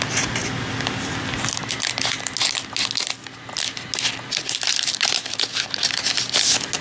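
Foil trading-card booster pack crinkling as it is handled and torn open by hand, a quick run of sharp crackles starting about one and a half seconds in.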